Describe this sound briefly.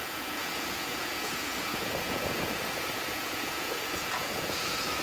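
Six-sided CNC panel drilling machine with twin drilling heads at work on a melamine panel: a steady whir of spindles and feed, broken by several sharp clicks as the drilling units work.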